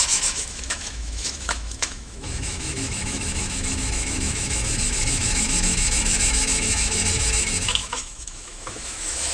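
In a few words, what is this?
sandpaper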